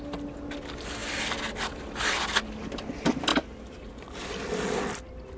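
Paper towel rubbed and scraped over an EPP foam wing to wipe off excess CA glue, in a few short strokes with a couple of small clicks between them.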